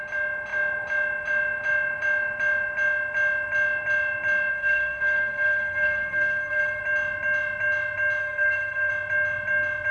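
Railroad grade-crossing warning bell ringing in a steady, even rhythm of about two strikes a second, each strike a ringing chord of several clear tones. The crossing is activated for an approaching freight train.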